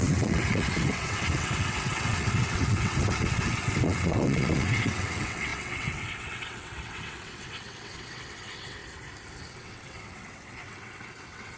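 Water gushing from a yard hydrant into a plastic wading pool, with low rumbling on the microphone and a loud burst about three and a half seconds in. It dies away a little past halfway, leaving a quiet outdoor background.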